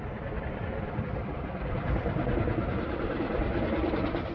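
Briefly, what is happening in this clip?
Helicopter flying, its rotor beating.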